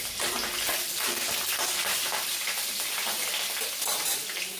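Cumin seeds and chopped green chillies sizzling and crackling in hot oil in a kadai, with a few louder pops.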